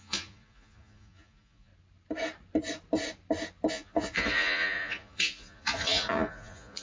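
Plastic alcohol markers being handled and uncapped: a quick run of light clicks and taps, about three a second, with two short rustling stretches between them.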